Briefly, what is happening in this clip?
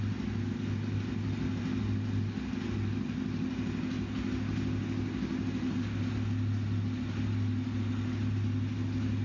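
Husqvarna 630 SMR's single-cylinder four-stroke engine idling steadily.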